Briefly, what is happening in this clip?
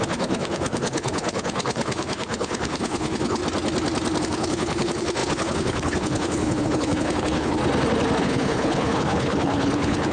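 Orsi Argo hot-bulb tractor's big single-cylinder two-stroke engine running under load while pulling a plough, a loud, steady stream of rapid, even firing beats whose pitch wavers slightly as the load changes.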